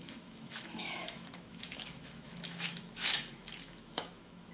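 Spatula cutting through a baked casserole and scraping against the baking dish: scattered short scrapes and taps, the loudest a scrape a little over three seconds in, then a sharp click about a second later.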